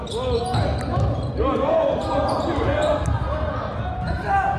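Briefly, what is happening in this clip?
A basketball bouncing on a hardwood gym floor during play, repeated sharp bounces among shoes on the court, with indistinct voices of players and spectators echoing in a large gym.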